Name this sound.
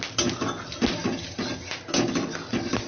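frying oil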